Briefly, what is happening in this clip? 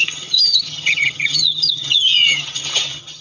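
Oriental magpie-robin singing in bouts of rapid, varied whistled phrases mixed with harsh notes, with short pauses between bouts.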